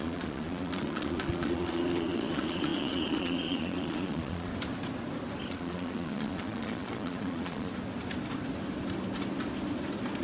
vent fort dans le port de plaisance de saint pierre